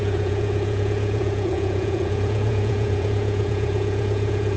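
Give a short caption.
2005 Land Rover Freelander's 1.8 K-series four-cylinder petrol engine idling with a steady hum. The idle runs lumpy, a fault the technician is tracing to the camshaft position sensor (code P0340).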